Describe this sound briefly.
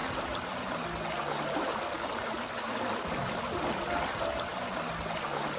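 Water gushing steadily from a fountain, an even rushing splash.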